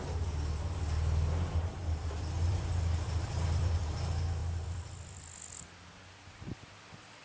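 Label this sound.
car engine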